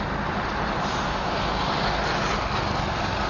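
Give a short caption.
Shantui SD22 crawler bulldozer working, its diesel engine running steadily under load while the steel tracks squeal and clank.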